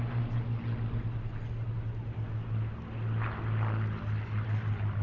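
A pair of Supermarine Spitfire Mk.Ia fighters flying past in formation, their Rolls-Royce Merlin V12 piston engines and propellers giving a steady low engine note.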